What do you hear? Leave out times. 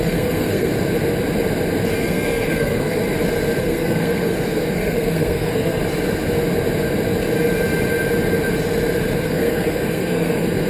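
Steady rushing roar of the airflow inside an indoor skydiving vertical wind tunnel's flight chamber, the fans driving air up through the chamber at a constant level.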